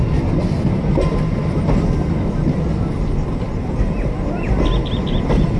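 Passenger train coaches rolling past, with a steady rumble and sharp wheel clacks over the rail joints about once a second.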